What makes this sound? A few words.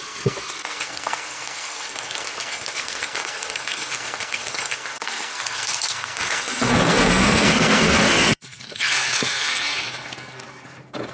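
blender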